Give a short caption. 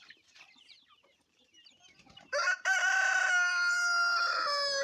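A flock of improved village chickens clucking and calling as they feed.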